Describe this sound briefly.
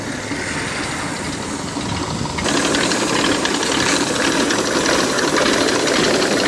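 Massey Ferguson tractor engine running steadily, driving a PTO-powered pesticide sprayer pump.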